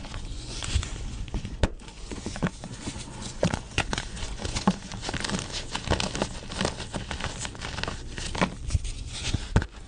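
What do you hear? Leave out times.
Hard blocks of Z Athletic gym chalk, dyed and coated in holi powder, crunching and crumbling as hands squeeze them, with a dense, continuous run of small crackles and crumbs falling.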